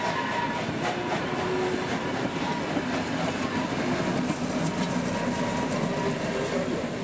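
Passenger coaches rolling past close by, with a steady clatter of wheels over rail joints. Thin squealing tones from the wheels come and go.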